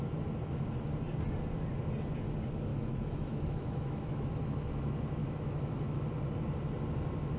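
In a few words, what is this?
bus engine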